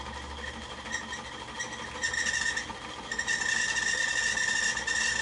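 Kenmore Ultra Stitch 10 sewing machine stitching through folded fabric, running slowly at first, then speeding up about two seconds in, easing off briefly and running fast again. It is sewing a test seam with the thread tension turned up from 3 to 4.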